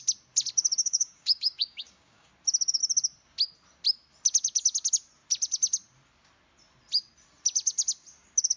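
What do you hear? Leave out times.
Van Hasselt's sunbird (Leptocoma brasiliana) calling.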